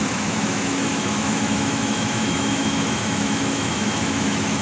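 Bao Yuan Tong CNC laser cutting machine running while it cuts: a steady blowing hiss with a low hum that cuts in and out every second or two, and a faint high whine from about half a second in.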